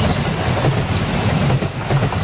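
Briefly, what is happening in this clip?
JR Kyushu KiHa 220 diesel railcar running past, its engine running and its wheels clattering over rail joints.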